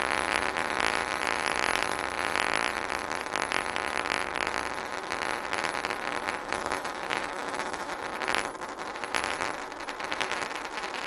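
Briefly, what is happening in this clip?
A pattern-welded (Damascus) steel ring spinning on a wooden tabletop, a continuous metallic rattle and whir.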